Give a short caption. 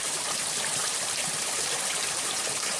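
Water running steadily from a hose into a plastic basin and spilling over its rim onto the board below.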